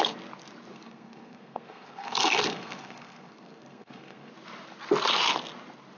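Handfuls of whole strawberries dropped into a glass bowl of water: three short splashes, about two and a half seconds apart.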